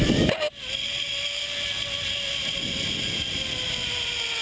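Zipline trolley pulleys running along the steel cable, a steady whine that slowly drops in pitch as the rider slows toward the landing platform. A rush of wind noise on the microphone in the first half-second.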